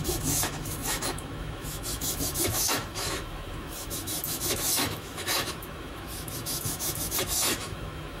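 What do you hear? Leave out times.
Kitchen knife slicing a pickled gherkin on a wooden cutting board: a faint run of separate, irregularly spaced cuts, each a short crisp stroke of the blade through the pickle onto the wood.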